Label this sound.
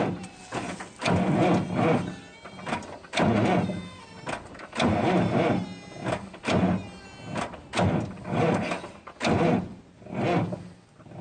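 truck engine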